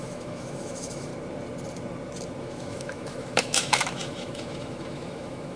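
Three sharp clicks and taps close together about three and a half seconds in, as a pencil is set down on the tabletop and metal craft scissors are handled. A faint steady hum lies underneath.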